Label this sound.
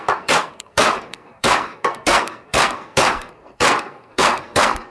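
pistol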